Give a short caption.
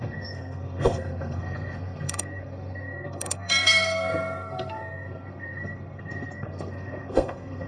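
Heavy diesel trucks running at a worksite, a steady low engine hum throughout.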